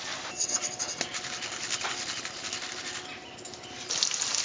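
Crisp fried raw-banana chips crackling as they are crushed in the hand, a few sharp cracks. About four seconds in, hot oil in a wok starts sizzling loudly as banana slices fry.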